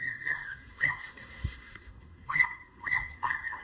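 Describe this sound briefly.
Miniature dachshunds yapping in three quick bursts of short, high yips.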